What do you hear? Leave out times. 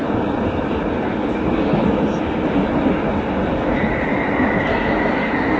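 Tram running along street track, heard from inside the cab.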